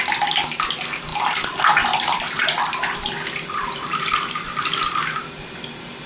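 Water trickling and splashing as it drains through the holes of a plastic toy boat held over a toddler's head into the bathwater, dying down about five seconds in.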